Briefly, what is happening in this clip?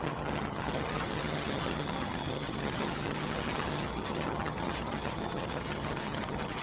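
Wind rushing over the microphone of a camera on a moving two-wheeler, with the engine and road noise of riding underneath; a steady, dense noise throughout.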